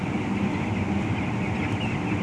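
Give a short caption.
A large flock of young broiler chickens peeping and clucking all at once, a dense, continuous chatter of many short chirps. Underneath runs the steady hum of the house's ventilation fans.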